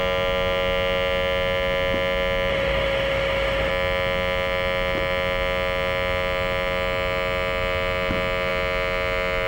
blood pressure meter for long term ECG
the city, the country & me: march 17, 2011
Berlin, Germany, March 2011